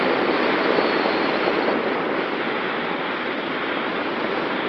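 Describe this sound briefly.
Steady rush of airflow over a camera mounted on a gliding sailplane's wing, swelling and easing slightly in loudness, with a faint steady whistle underneath.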